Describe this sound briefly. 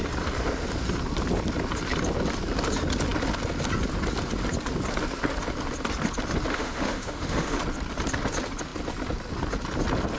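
Wind buffeting the microphone over the noise of a Giant Reign E+ electric mountain bike riding a rough dirt trail: tyres rolling and the bike rattling over the ground, steady throughout.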